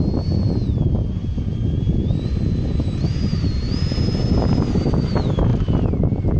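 Wind buffeting an outdoor microphone, with scattered short rustles. A thin, high electric whine wavers up and down over it and glides down and fades near the end.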